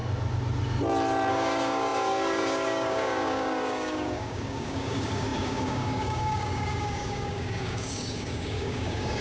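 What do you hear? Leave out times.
Diesel freight locomotive's multi-chime air horn sounding the grade-crossing signal, long, long, short, long, over the locomotive's steady low engine rumble. After the last blast the train rolls by, with wheels clattering and squealing on the rails.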